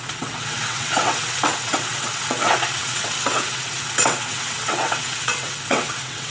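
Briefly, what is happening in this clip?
Chopped onions sizzling in hot oil in a steel kadai, stirred with a metal spatula that scrapes and clinks against the pan a dozen or so times at irregular intervals.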